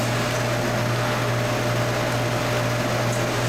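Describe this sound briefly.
A steady low hum under an even background hiss, unchanging throughout.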